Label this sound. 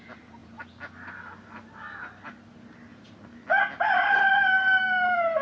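rooster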